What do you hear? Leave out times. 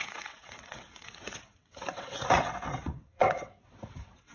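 Handling noises from the metal case of a CD V-715 survey meter as it is opened and the instrument lifted out. There are irregular clicks, knocks and scraping rustles.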